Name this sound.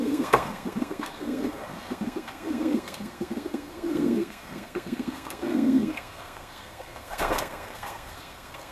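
pigeon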